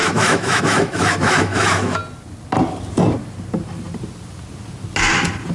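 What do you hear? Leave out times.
Hand saw cutting a tenon in timber.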